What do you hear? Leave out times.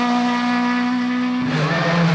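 Rally car engines under hard driving.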